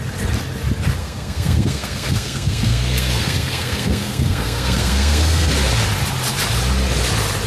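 Ford Ranger four-wheel-drive pickup driving slowly along a snowy, muddy forest track, its engine a low rumble heard from behind. The engine swells under throttle about four and a half seconds in and again near the end.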